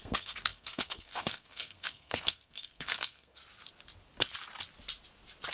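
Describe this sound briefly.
A cat scratching and tearing at a corrugated cardboard scratcher bed: a quick, irregular run of crunching, crinkling scrapes.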